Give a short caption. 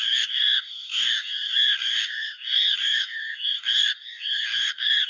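Green tree frog calling.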